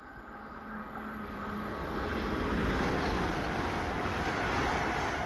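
Great Western Railway Intercity Express Train passing through the station at speed without stopping. The noise of wheels on rail and the rush of air swells over a couple of seconds, holds while the carriages go by, then starts to fade near the end.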